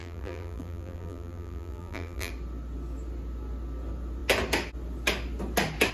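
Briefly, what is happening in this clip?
Air hockey mallets hitting the puck and the puck knocking off the table's rails.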